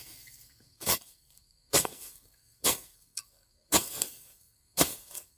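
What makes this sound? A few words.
hoe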